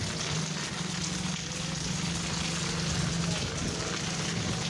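Steady rain falling, an even hiss, over a steady low hum.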